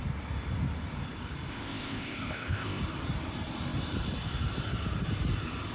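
Cessna Citation Ultra's twin Pratt & Whitney Canada JT15D turbofans running at high power as the jet starts its takeoff roll: a steady low rumble with a thin turbine whine, growing slightly louder.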